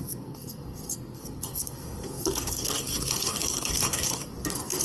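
Wire whisk stirring a runny batter in a glass bowl. A few faint taps come first, then from about two seconds in, rapid light clicking and scraping as the wires strike the glass.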